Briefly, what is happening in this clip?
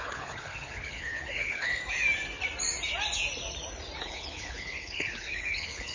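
Several songbirds singing at once: overlapping short chirps and warbled phrases throughout, over a steady low rumble.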